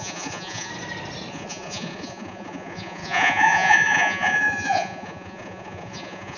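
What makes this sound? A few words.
rooster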